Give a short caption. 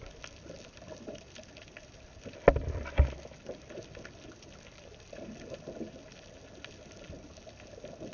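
Muffled underwater hiss picked up by a GoPro in its waterproof housing on the seabed, broken by a few sharp knocks.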